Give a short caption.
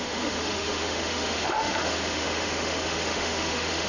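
Industrial thickness planer running with a steady motor hum while its cutterhead planes boards, throwing out wood shavings.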